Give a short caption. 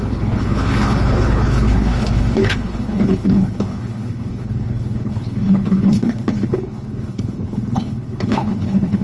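A motor vehicle's engine hums steadily in the background.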